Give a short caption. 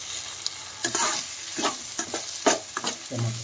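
Slotted metal spatula scraping and tossing onions and green chillies frying in oil in a wok-style pan, over a steady sizzle.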